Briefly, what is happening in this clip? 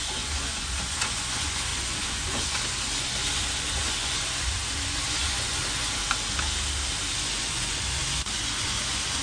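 Shallots and garlic sizzling gently in oil in a frying pan.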